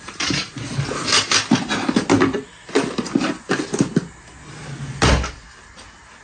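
Rummaging in a wooden wardrobe drawer: a quick run of clicks and knocks as items are moved about, then a single loud thump about four and a half seconds in.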